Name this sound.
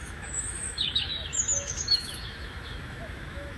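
bird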